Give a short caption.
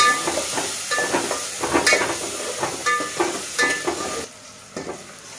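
Chopped onion, tomato and ginger sizzling in hot oil in an aluminium pressure cooker, stirred with a steel spoon that scrapes and clinks against the pot.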